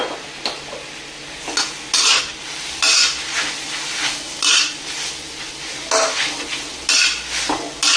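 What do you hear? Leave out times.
A metal spatula scraping and clanking against a wok as instant noodles are stir-fried.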